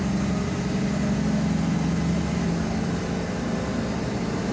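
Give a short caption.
Inside a 2008 MAN Lion's Classic CNG city bus under way.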